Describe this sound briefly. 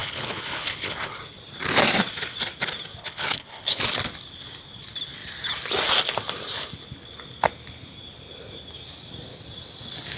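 A steady high-pitched insect trill.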